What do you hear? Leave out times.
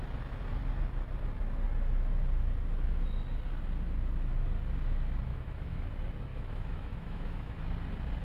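Steady low rumble of road traffic.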